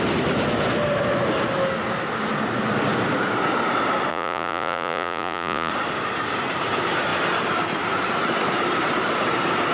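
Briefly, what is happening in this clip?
Freight wagons of a long mixed goods train rolling past close by: a steady, loud rumble and clatter of steel wheels on the rails with a high ringing tone from the wheels over it.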